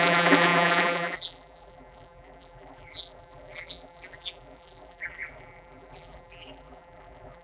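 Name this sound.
river rapids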